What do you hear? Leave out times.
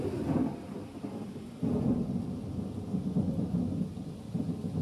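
Simulated thunderstorm played in a museum's storm-room exhibit.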